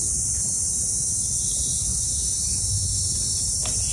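Insects trilling steadily in a high-pitched chorus, with a faint click near the end.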